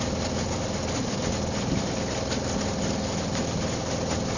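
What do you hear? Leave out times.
Homemade outboard made from a 5.75 hp Briggs & Stratton lawn mower engine running steadily while pushing an aluminum flat-bottom boat.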